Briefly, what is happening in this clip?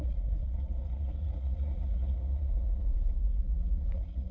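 Motorcycles riding in a pack at road speed, with heavy wind rumble on a microphone mounted on one of the bikes, over the engines.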